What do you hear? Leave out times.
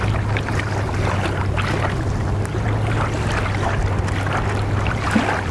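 Outdoor wind on the microphone over open water.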